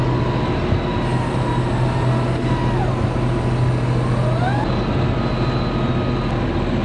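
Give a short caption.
A John Deere 5075E tractor's diesel engine running steadily under load while it works a loader grapple.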